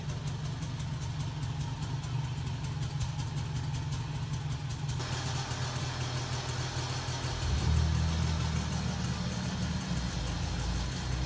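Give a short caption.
Daihatsu Midget MP5 three-wheeler's single-cylinder two-stroke engine being started.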